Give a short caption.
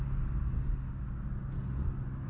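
Road traffic on the highway bridge.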